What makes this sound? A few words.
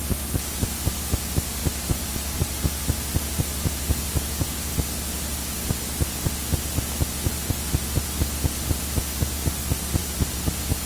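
electrical hum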